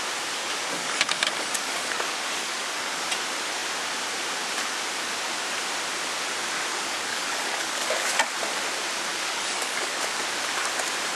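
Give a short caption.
Steady, even rushing noise, like running water or a strong hiss.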